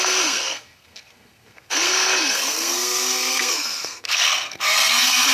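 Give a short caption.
Huina remote-control toy excavator's electric motors whining as the boom, arm and bucket work.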